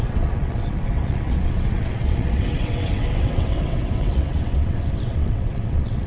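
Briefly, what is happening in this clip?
Steady low rumble of a vehicle under way.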